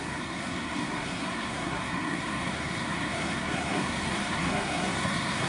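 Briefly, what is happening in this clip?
Self-propelled slurry applicator's diesel engine running steadily with its filling arm docked to a feeder tank, gradually growing louder.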